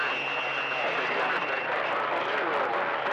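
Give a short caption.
CB radio receiver tuned to channel 28 picking up skip: a steady hiss of band noise with faint, garbled voices under it. Steady whistling tones from stations transmitting over one another come and go.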